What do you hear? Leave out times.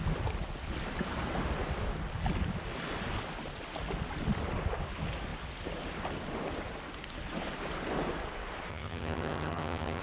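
Wind buffeting the microphone over small waves washing onto a sandy shore, rising and falling in slow swells.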